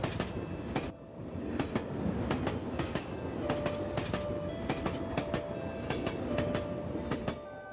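Electric suburban local train moving past along the platform, its wheels clacking over the rail joints in a rapid run of clicks over a steady rumble.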